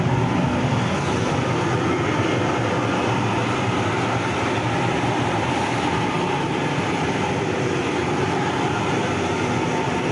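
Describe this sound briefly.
Loud, steady machinery noise of a running egg tray (paper pulp moulding) plant: blowers, fans and motors droning together with a low hum.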